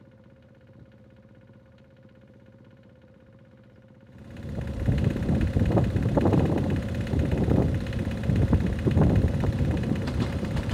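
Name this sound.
wind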